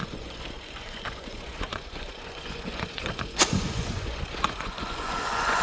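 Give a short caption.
Bicycle riding on a rough gravel track.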